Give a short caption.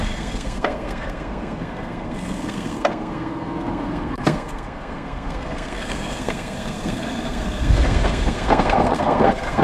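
Norco e-mountain bike riding fast down a dirt singletrack: wind buffeting the helmet-camera microphone over tyres rolling on dirt and the bike rattling over the bumps.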